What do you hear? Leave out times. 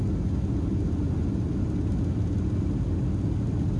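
Boeing 757-231 heard from inside the passenger cabin during its takeoff roll and lift-off: a steady, loud, deep rumble of the engines at takeoff power and the wheels on the runway.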